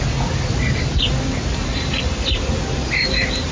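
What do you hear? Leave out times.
Small birds chirping, short scattered calls one after another, faint over a low background rumble.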